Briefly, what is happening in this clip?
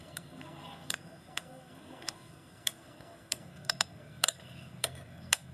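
Metal spoon clinking against a ceramic bowl while stirring and mashing soaked tamarind in water.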